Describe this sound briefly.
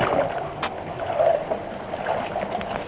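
Shallow rocky creek flowing and babbling steadily.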